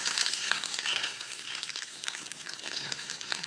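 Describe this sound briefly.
Pounded green chilli, garlic, ginger, cumin and coriander paste sizzling and crackling in hot oil with popped mustard seeds in a kadhai. The sizzle is dense with many small pops and slowly dies down.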